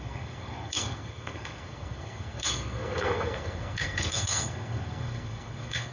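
Bonsai cutters and pruning scissors snipping woody stems of a kemuning (orange jasmine) bonsai: sharp single snips about half a second in and just before the middle, a quick run of clicks and metal clinks past the middle, and two more snips near the end.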